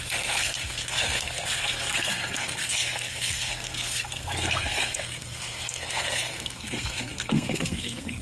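Shallow water trickling and splashing around hands working in it, with scattered sharp clicks of an oyster knife against shells.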